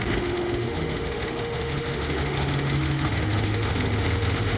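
Lycoming O-435 air-cooled flat-six aircraft engine running steadily on a test stand with its propeller turning, a fast, even train of firing pulses.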